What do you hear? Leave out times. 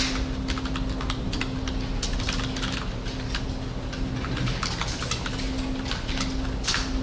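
Typing on a computer keyboard: irregular runs of keystrokes.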